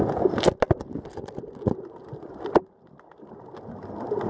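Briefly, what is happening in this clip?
Muffled underwater noise from a drop camera's waterproof housing hanging on a line, with scattered clicks and knocks.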